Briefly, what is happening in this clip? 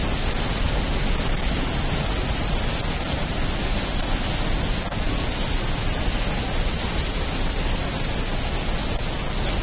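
Steady, loud rush of Snoqualmie Falls, a large waterfall carrying more water than usual from mountain snowmelt.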